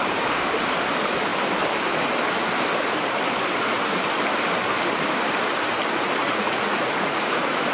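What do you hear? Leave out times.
Shallow stream rushing over rocks: a steady, even rush of water.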